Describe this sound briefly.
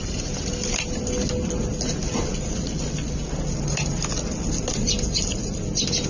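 Dry roots and twigs rustling and snapping as they are handled.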